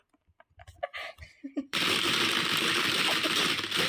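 Frantic, rapid typing on a computer keyboard: keys clattering in a dense, loud stream that starts suddenly about one and a half seconds in, after a few faint scattered clicks.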